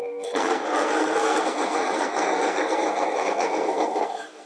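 Blendtec Designer 650 blender running for about four seconds on a thin liquid mix of oat milk, melted coconut oil and fruit purée. It comes up to speed within half a second, holds steady, then spins down near the end.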